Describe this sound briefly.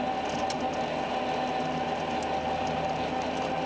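Sidetrax SM150 three-blade rotary cutter driven off the PTO of a New Holland Boomer 50 tractor, mowing grass. It makes a steady high mechanical whine over the tractor's engine.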